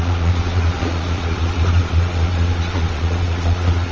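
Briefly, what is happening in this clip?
Eastern & Oriental Express train at the platform: a steady, deep engine hum with rolling noise over it, no clear wheel clacks.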